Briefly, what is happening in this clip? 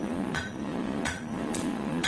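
Hand hammer striking red-hot 1095 high-carbon steel on an anvil while forging a knife tang.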